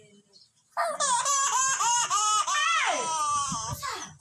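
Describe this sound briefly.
Baby crying.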